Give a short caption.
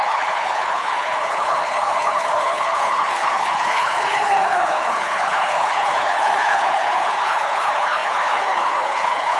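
A large crowd cheering and applauding steadily, with individual voices shouting over the din.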